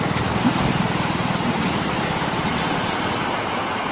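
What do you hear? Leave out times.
Steady rush of fast-flowing floodwater.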